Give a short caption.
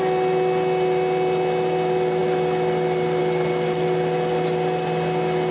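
Cat 289D3 compact track loader's diesel engine and hydraulics running steadily at working throttle, heard from inside the closed cab: a constant drone with a steady whine over it while the machine grades dirt with its dozer blade.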